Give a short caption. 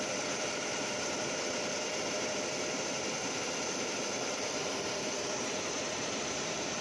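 Abrasive wheel of a roll grinding machine grinding the flutes of a corrugated steel roll under coolant: a steady hiss with a high whine over it.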